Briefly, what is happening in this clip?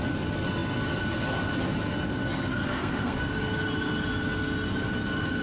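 2006 Hyd-Mech H-14A horizontal bandsaw, 8.8 HP, cutting through a bundle of rectangular metal tubing: a steady, loud metal-cutting noise with a steady high whine.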